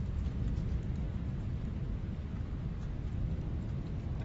Poznan, balcony - continuous thunder
a continues artillery of thunderstorms, rolling ceaselessly for an entire evening, fading in and out, triggering car alarms
Poznan, Poland, 12 July 2012